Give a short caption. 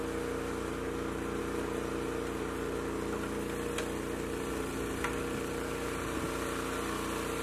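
Snow blower's small gasoline engine running steadily.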